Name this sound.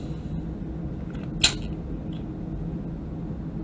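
click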